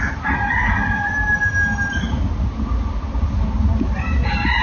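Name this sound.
rooster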